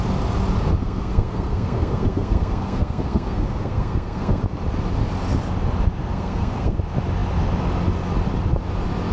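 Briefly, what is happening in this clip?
A 125cc Yamaha motorcycle engine running steadily while riding at road speed, with road and wind rumble on the camera's microphone and surrounding traffic.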